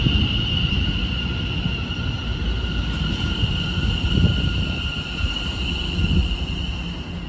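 Greater Anglia Class 720 electric multiple unit moving slowly along the platform. Its traction equipment gives a steady high whine in two tones over the low rumble of the wheels, and the whine fades a little near the end.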